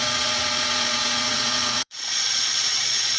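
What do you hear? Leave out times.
CNC knee mill's end mill cutting the outer wall of a 2017 aluminium billet: a steady spindle and cutting whine with a strong hiss from the coolant-mist nozzle.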